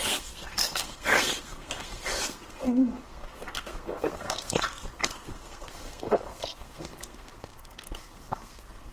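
Close-miked biting and chewing of braised pig skin: irregular wet smacks and clicks of the mouth working the chewy skin. There is a short vocal sound about two and a half seconds in.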